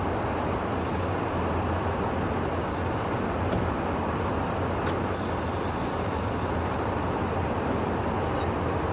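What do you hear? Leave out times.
Steady in-flight cabin noise inside a KC-135 tanker's boom operator pod: a loud, even drone of engines and rushing air with a deep hum underneath.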